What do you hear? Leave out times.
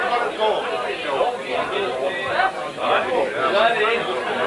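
Dense chatter of many people talking at once, overlapping voices with no single speaker standing out.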